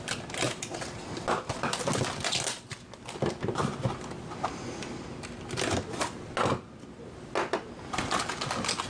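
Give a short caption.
Cardboard packaging being opened and handled: irregular scraping, rustling and clicking as the box tray is pulled out and the hard plastic blaster parts are worked free of their cardboard tabs.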